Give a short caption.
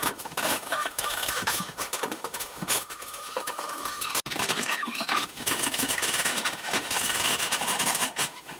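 Light-gauge galvanized steel studs clattering and scraping as they are handled and fitted into the partition's floor and ceiling tracks: a dense, irregular run of metallic clicks and clanks.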